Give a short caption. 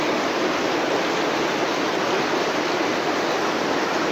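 Steady, even rushing noise.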